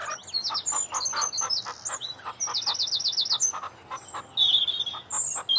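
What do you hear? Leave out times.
Farmyard poultry.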